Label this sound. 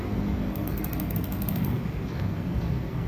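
laptop keyboard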